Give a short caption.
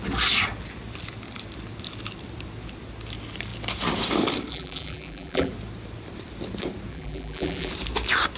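Scattered small clicks, taps and brief scrapes from hands handling a nail-polish bottle, plastic makeup cases and slime over a glass bowl, with quiet gaps between them.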